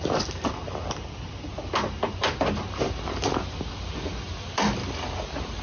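A socket ratchet with an extension being handled: scattered light clicks and knocks, with one sharp click about five seconds in.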